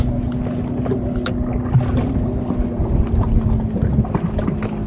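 Open-water sound aboard a small fishing boat: wind buffeting the microphone and water moving around the hull, under a steady low hum. A single sharp knock comes about two seconds in.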